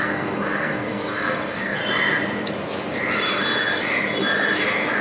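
Crows cawing over and over, harsh calls about two a second, with a few brief higher chirps among them.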